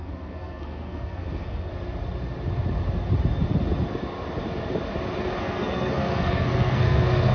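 GBRf Class 66 diesel locomotive's two-stroke V12 engine running as it approaches hauling a freight train, growing steadily louder as it nears, with the rumble of the train on the rails beneath.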